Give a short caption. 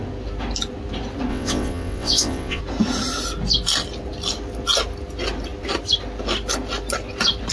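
A person chewing food up close.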